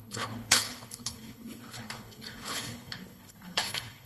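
Table noise of a meal: scattered clicks and clinks of spoons against ceramic bowls and plates, the sharpest about three-quarters of a second in, over a low steady hum.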